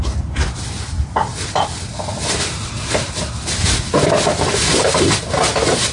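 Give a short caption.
Metal tools and parts clinking: a quick run of about eight clicks, a few single clinks.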